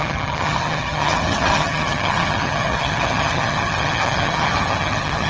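Heavy truck's engine running steadily, with its low hum growing stronger for a few seconds in the middle, as the truck works through deep snow.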